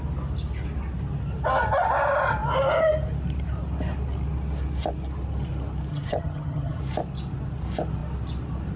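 A rooster crows once, about two seconds in; it is the loudest sound. Later a cleaver slicing through onion knocks on a wooden chopping block five times, roughly a second apart.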